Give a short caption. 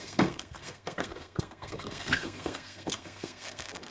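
Crackling and clicking of a stiff clear plastic packing cover being handled and pried at on a polystyrene box, in irregular snaps and rustles.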